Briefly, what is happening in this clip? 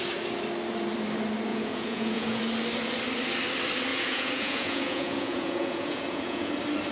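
Electric passenger train running along a station platform, its motor hum and wheel and rail noise growing louder, with a hum that rises slightly in pitch.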